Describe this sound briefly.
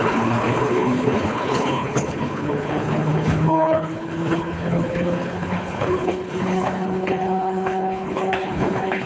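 Express train hauled by a WAP-7 electric locomotive gathering speed out of the station, heard from an open coach doorway.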